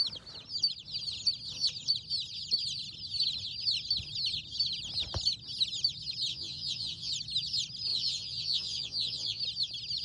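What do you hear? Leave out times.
Many baby chicks peeping at once in a brooder, a dense, unbroken chorus of high-pitched peeps that overlap, each falling in pitch.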